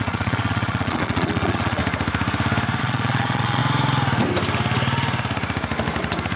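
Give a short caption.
Small compact loader's engine running steadily.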